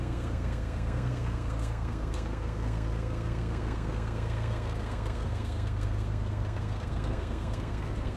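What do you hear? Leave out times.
Small off-road utility vehicle's engine running steadily while driving across a grass field, with a strong low hum and rattling ride noise.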